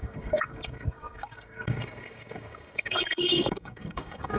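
A silicone spatula stirring jelly liquid in a saucepan: faint soft sloshing and light taps, with a brief louder scrape a little past three seconds.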